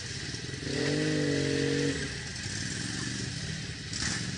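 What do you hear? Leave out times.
Side-by-side UTV engine revving up and easing off in several surges.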